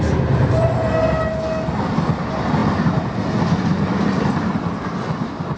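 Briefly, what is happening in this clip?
Diesel locomotives and trains running past in a string of short cut-together clips.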